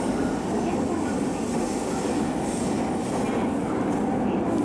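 Sobu Line commuter train heard from inside the car as it pulls out of an underground station into the tunnel: a steady rumble of wheels on rail and running gear.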